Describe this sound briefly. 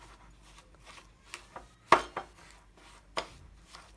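Metal spoon clinking and scraping against a ceramic bowl while mashing softened butter into brown sugar and cinnamon. Quiet scraping is broken by a few irregular sharp clinks.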